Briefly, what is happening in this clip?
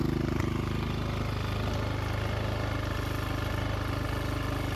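Bashan quad ATV's single-cylinder engine idling steadily.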